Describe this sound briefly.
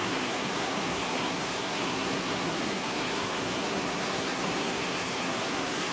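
Heavy sea surf breaking and churning against rocks: a loud, steady rush of foaming water.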